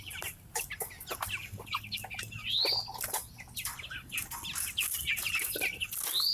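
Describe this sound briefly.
Red Ranger broiler chickens clucking.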